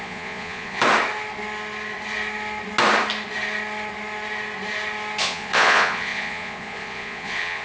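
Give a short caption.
Hammer striking a punch through a paper template into a plywood top, marking screw-hole positions.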